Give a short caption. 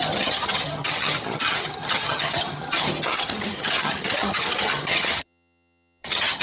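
Several metal hoes chopping and scraping into dirt and weeds, an irregular clatter of overlapping strikes.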